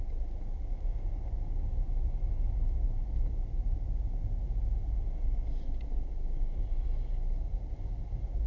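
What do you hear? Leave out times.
Steady low rumble of a car driving, tyre and engine noise heard from inside the cabin through a dashboard camera's microphone, with a faint steady high tone above it.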